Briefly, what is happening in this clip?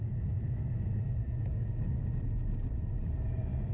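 Wind buffeting the microphone of a handlebar-mounted action camera on a moving road bike: a loud, steady low rumble with the faint whir of the bike's tyres under it.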